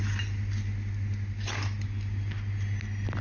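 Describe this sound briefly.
Wooden chopsticks clicking and knocking against a nonstick frying pan and dishes as fried luncheon meat slices are lifted out, with a faint sizzle of hot oil. Two sharp clinks.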